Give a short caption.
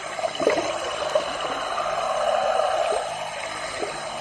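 Underwater water noise picked up by a submerged camera.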